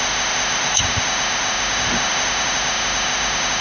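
A single sharp computer mouse click about a second in, over a steady faint hiss.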